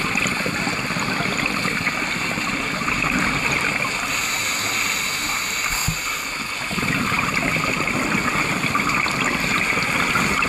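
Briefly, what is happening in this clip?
Scuba diver's regulator breathing heard underwater through a camera housing.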